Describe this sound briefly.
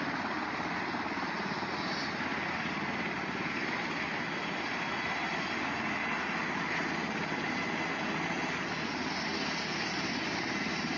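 UH-60 Black Hawk helicopter's rotors and turbine engines running close by, a steady loud rushing noise as it moves along the airfield in its own dust.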